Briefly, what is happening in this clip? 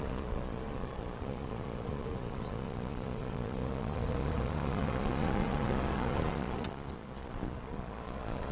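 1964 Corvette roadster's 327 V8 running under way, heard from the driver's seat with road noise.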